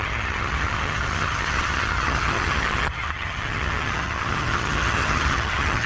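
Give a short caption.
Whitewater rapids rushing loudly and steadily around a kayak, with a low rumble of wind buffeting the microphone.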